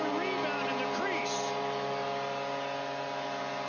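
Arena goal horn sounding one long, steady chord over a cheering crowd, the signal of a home-team goal. A few shouts rise out of the crowd in the first second or so.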